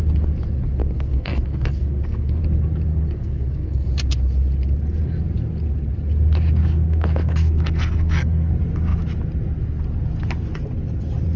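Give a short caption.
Low, steady rumble of a Toyota Tundra pickup's engine and tyres heard from inside the cab as it creeps over a sandy dirt track towing a travel trailer, with scattered light clicks and knocks.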